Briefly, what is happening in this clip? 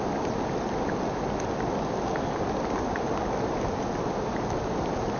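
Steady rain falling, an even rushing hiss with scattered sharp drop ticks.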